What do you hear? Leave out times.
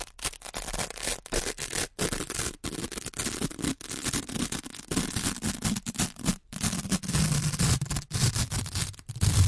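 Strips of Velcro hook-and-loop tape worked by hand close to the microphone: a dense crackling rip, broken by many short gaps.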